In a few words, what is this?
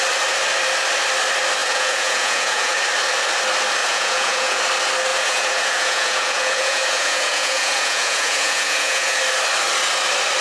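hair dryer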